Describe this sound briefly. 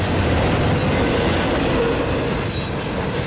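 Double-stack intermodal well cars rolling past close by: continuous loud wheel-on-rail noise, with a whining squeal that keeps coming and going and an occasional sharp knock.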